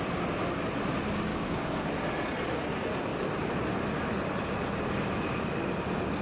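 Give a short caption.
Steady rumble of road traffic, an even wash of noise with no single sound standing out.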